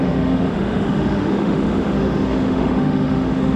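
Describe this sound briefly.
Semi-truck diesel engine running at low speed, with a steady low drone, as it pulls an empty flatbed trailer.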